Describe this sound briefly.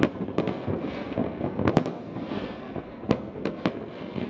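Many fireworks going off at once.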